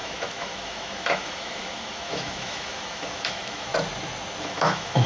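Scattered light clicks and knocks, about half a dozen, of hands working at stubborn screws on the deck of a portable valve record player; the sharpest click comes near the end.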